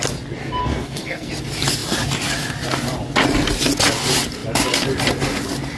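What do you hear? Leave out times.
Loose paper sheets handled on a shelf, rustling in irregular bursts.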